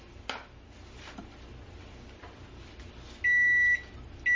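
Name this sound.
appliance beep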